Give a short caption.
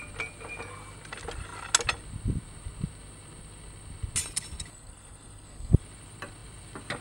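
Irregular metallic clicks, clinks and knocks from a percussion drilling rig's hand-lever extraction jack as it is worked to draw the sampling gouge up out of the borehole.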